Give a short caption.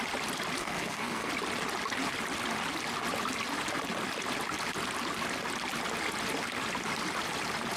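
Shallow stream trickling and babbling over stones and gravel, a steady water sound with small splashes scattered through it.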